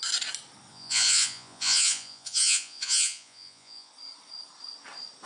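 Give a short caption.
A file scraped again and again across the edge of a freshly heat-treated steel knife blade, a hardness test.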